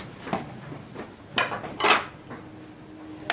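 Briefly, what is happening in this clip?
Small metal parts of a blender motor being handled.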